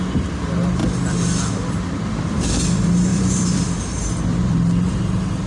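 Car running at a slow roll, heard from inside the cabin: a steady low engine and road hum that swells a little midway, with a couple of faint clicks.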